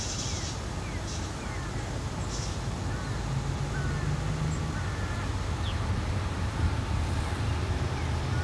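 Low, steady rumble of a distant GE ES44AC diesel locomotive approaching at the head of a freight train, slowly growing louder. Short bird calls sound over it.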